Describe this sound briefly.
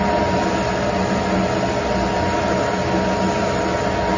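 Ridgid oscillating spindle/belt sander running steadily in belt mode, its motor whine holding one pitch.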